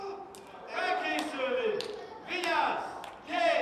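Young children's voices calling out, rising and falling in pitch, with a few sharp knocks in between.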